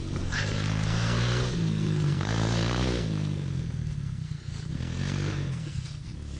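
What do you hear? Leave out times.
Kawasaki KLX 140L dirt bike's single-cylinder four-stroke engine, fitted with a new exhaust pipe, revving up and down as it is ridden.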